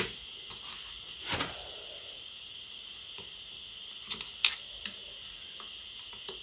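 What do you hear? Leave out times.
Small metal repair tools, tweezers and a screwdriver, clicking and tapping irregularly against a tablet's frame, mainboard and screws during disassembly, over a faint steady high hum.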